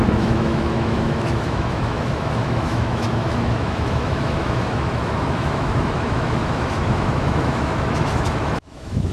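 Steady wind noise and low rumble of a ship under way, with a faint hum in the first few seconds. The sound drops out abruptly for a moment near the end.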